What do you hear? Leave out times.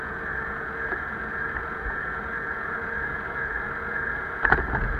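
A bicycle riding on an asphalt road: steady tyre and wind noise.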